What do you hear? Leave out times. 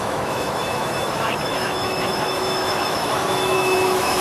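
Distant electric RC model plane, a Durafly T-28, flying at full throttle: a steady hum of its motor and propeller that grows slightly louder.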